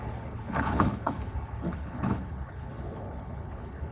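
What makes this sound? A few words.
logs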